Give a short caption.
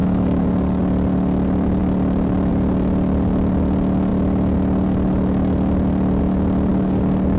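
Triumph Scrambler 1200 XC's 1200 cc parallel-twin engine and exhaust running at a steady cruising speed, holding one even pitch with no revving or gear changes.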